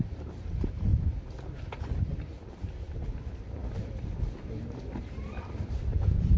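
Footsteps of several people walking on a concrete walkway, heard as uneven low thumps, the loudest near the end, with a faint voice in the background.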